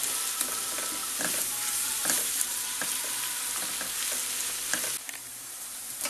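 Diced plantain (banana da terra) and onion sizzling as they fry in butter in a nonstick frying pan, with a silicone spatula stirring and scraping the pan in repeated strokes. The stirring stops and the sizzle quietens about four and a half seconds in.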